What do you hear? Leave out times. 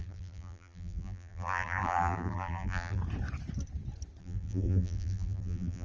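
Dogs playing chase in snow.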